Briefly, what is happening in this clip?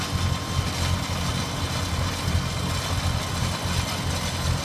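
A 160 hp Fendt Vario tractor runs steadily under load, driving a PTO-powered Trejon Optimal 2650HD snow blower through very heavy snow, with a deep, even machine rumble.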